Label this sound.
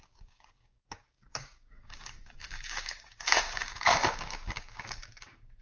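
foil card pack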